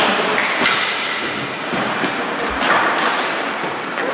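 Sharp cracks of hockey sticks and puck striking in an ice rink, several in a row with the loudest just after the start and about three seconds in, over a steady rink hiss.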